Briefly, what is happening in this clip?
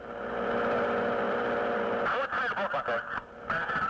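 FDNY two-way radio dispatch traffic: voices of dispatchers and fire units coming through thin and narrow over the radio channel.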